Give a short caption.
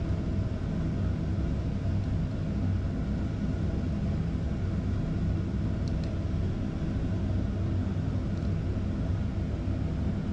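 Pet blow dryer running steadily, a continuous rush of air noise.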